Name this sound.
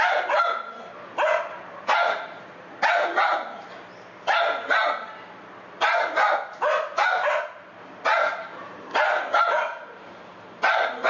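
dog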